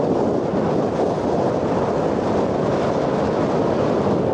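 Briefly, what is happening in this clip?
Heavy wind buffeting on the camera microphone: a loud, steady rushing noise that masks everything else.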